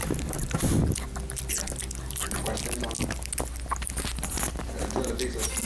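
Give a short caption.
A small dog eating from a plastic container close to the microphone: quick, irregular crunches and clicks of its chewing.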